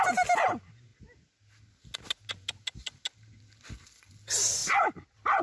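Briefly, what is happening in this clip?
German hunting terrier (Jagdterrier) barking and yipping in short bouts while working a fox earth, mixed with sharp scratching and clicking sounds.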